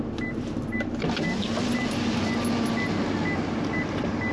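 Tow vehicle's parking sensor beeping steadily, about two short high beeps a second, as it reverses slowly toward the caravan hitch, over the idling engine. A knock about a second in is followed by a brief steady motor hum.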